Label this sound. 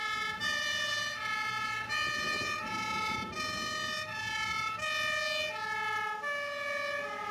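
siren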